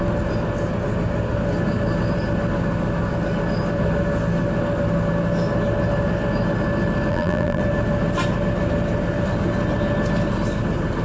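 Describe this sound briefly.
Interior of a moving bus: a steady drone of engine and road noise with a constant whine running through it, and a few sharp clicks or rattles.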